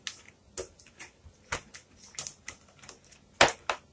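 Light, irregular plastic clicks and taps as a plastic canvas sheet is handled and pressed against a plastic dehydrator tray, about a dozen in all, the loudest about three and a half seconds in.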